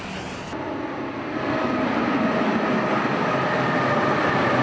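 NJ2 diesel locomotive running along the elevated track. Its noise grows louder about one and a half seconds in and holds steady, with a whine of several steady tones over it.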